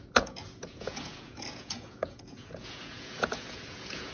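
Scattered light clicks and knocks of C batteries being plucked one by one out of a 1985 Teddy Ruxpin's plastic battery compartment, over the first three and a half seconds.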